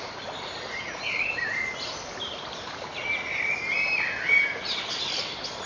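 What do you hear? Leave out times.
Mallard ducklings peeping, short high chirps coming in irregular bursts, over a steady background hiss.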